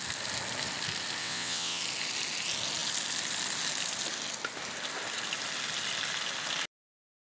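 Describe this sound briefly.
Garden hose spray nozzle sending a jet of water onto a hedge and plants.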